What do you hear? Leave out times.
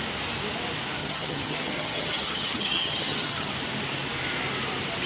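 A steady, high-pitched chorus of insects, unbroken, with a few faint short chirps over it.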